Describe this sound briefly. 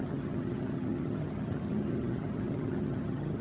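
A boat's engine running steadily at constant speed: a loud, even drone that holds one pitch throughout.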